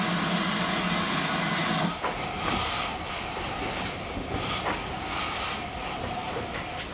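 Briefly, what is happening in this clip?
Steam locomotive letting off steam.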